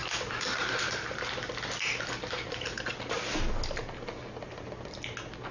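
Rustling and clicks of over-ear headphones being handled and put on, with a few faint clicks near the end.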